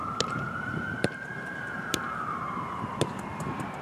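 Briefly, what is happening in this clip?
A wailing emergency-vehicle siren.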